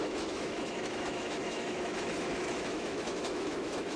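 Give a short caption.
Train running at speed: a steady, unbroken rumble with many faint clicks.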